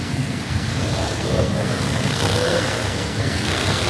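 Harley-Davidson motorcycles' V-twin engines rumbling steadily, with one engine's pitch rising around the middle as it revs up.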